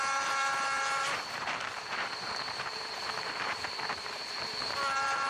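ČD Class 742 diesel-electric locomotive sounding its horn twice while running: one blast of about a second shortly after the start, and a shorter one near the end. Between the blasts there is steady engine and wheel-on-rail running noise with a thin high whine.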